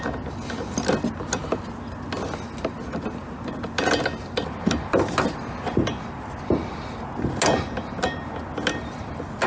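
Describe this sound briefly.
Irregular metallic clicks and clinks of a wiper arm puller being fitted and worked on a windshield wiper arm's pivot, as the steel arm is freed from its spindle.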